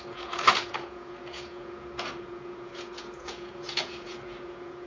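Clear plastic clamshell packaging of a pair of RAM sticks being handled and its lid pulled off: a scatter of plastic clicks and crackles, the loudest about two-thirds of a second in and another around four seconds. A steady low hum sits underneath.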